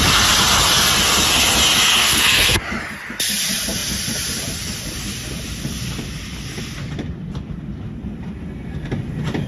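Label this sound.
steam train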